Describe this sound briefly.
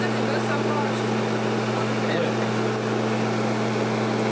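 A steady low hum under indistinct voices that carry on throughout.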